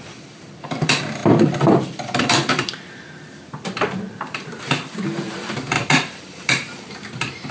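Scattered light knocks and clicks, irregular and densest about one and a half to two and a half seconds in.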